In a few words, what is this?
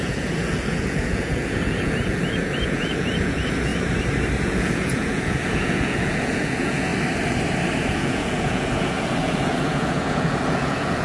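ferry engine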